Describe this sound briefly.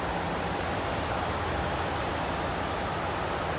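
Steady, even rumble of distant aircraft engines and road traffic, with a faint steady whine above it.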